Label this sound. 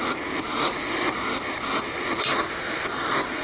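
toothbrush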